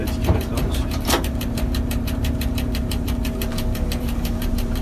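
Vintage diesel railcar running, heard from on board: a steady engine drone and hum with a fast, even ticking about four to five times a second. One sharp knock about a second in.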